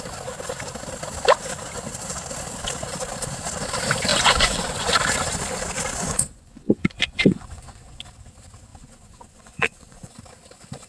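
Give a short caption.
Hands swishing and rubbing in a metal wok of water, washing tomatoes, with a few light clicks against the pan.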